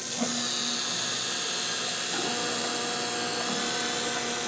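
Soft-serve machine's candy mix-in motor whirring steadily while it blends Butterfinger pieces into soft serve being dispensed into a cup. A lower steady hum joins about two and a half seconds in.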